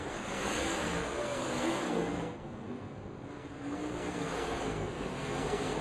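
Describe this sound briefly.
Dirt-track race car engines revving at racing speed. The sound swells loud and falls away several times as the cars pass.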